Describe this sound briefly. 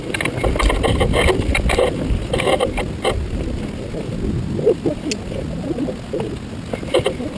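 Wind buffeting the microphone of a camera mounted on a hang glider, with scattered knocks, clicks and rustles as the pilot gets into his harness and handles the glider.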